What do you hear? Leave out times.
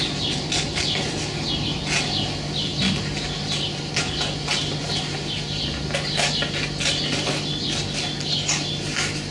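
Scissors snipping through glossy magazine paper, with the paper crackling and rustling as it is turned in the hand; many irregular crisp snips and crackles.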